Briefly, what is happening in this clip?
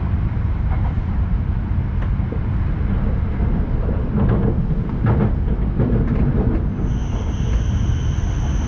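Tohoku Shinkansen train heard from inside the passenger cabin: a steady low rumble of wheels and running noise on the viaduct.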